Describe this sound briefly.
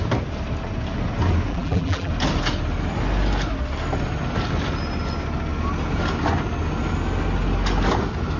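Natural-gas automated side-loader garbage truck running at the curb while its hydraulic arm lifts and dumps recycling carts.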